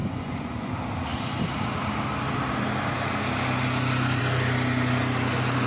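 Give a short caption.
Diesel passenger train running alongside the platform.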